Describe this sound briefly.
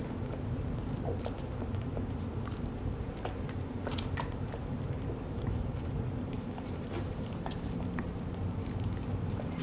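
Newborn kitten suckling milk from a feeding bottle: soft, irregular wet clicks and smacks of its mouth working the nipple.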